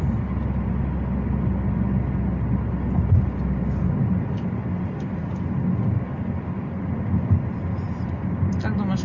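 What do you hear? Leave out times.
Road and engine noise heard inside the cabin of a moving car: a steady low rumble of tyres and engine.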